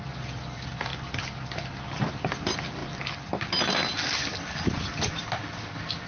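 Plastic spatula stirring a runny fishing-bait batter in a plastic bowl: soft scraping with scattered clicks and taps, and a louder burst of noise about four seconds in.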